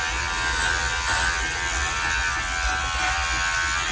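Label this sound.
hair clipper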